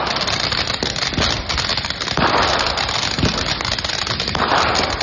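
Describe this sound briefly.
Ground fountain firework spraying sparks.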